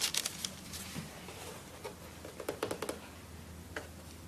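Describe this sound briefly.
Tissue paper crinkling and rustling in a cardboard shoebox as quick crackles.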